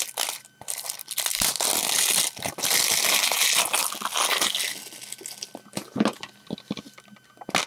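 Cellophane shrink wrap being torn and crinkled off a plastic Blu-ray case. The crackling is densest from about one and a half to four and a half seconds in, with sharp clicks scattered through it.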